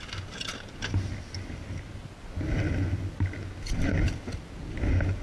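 Handling noise of fishing gear in an inflatable raft: a few sharp knocks and clacks as a metal fish gripper and the catch are handled, the loudest about four seconds in, over a low steady wind rumble.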